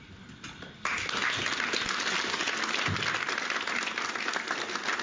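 Audience applause: many people clapping, starting suddenly about a second in and continuing steadily.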